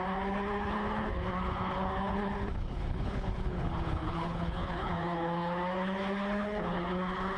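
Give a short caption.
Shifter kart's two-stroke engine at race pace, heard onboard: its pitch falls off and climbs again over and over as the kart slows for corners and accelerates out, with small sudden steps in pitch along the way.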